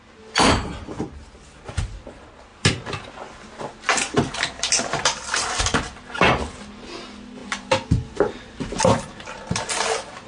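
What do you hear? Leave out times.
Splitting axe striking larch rounds on a chopping block.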